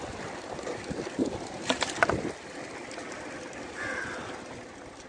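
Wind buffeting the microphone over the tyre and road noise of a bicycle being ridden, with a few sharp rattling knocks about two seconds in.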